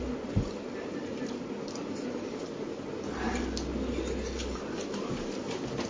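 Noodles being chewed and slurped off forks, with light clicks of forks on plates and a thump about half a second in, over a steady low hum.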